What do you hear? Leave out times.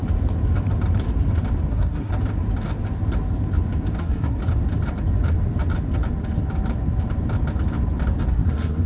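Inside the cabin of a 1984 Mercedes 300SD (W126) rolling at about 20 mph: a steady low rumble.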